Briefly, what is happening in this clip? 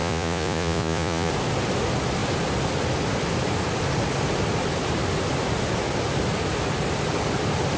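Whitewater of a river cascade rushing over rocks, a steady, unbroken rush of water.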